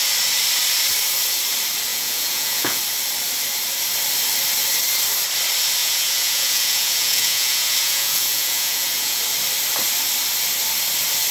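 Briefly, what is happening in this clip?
Vertical band saw running and cutting through mango wood, a loud, steady hiss with a few faint knocks.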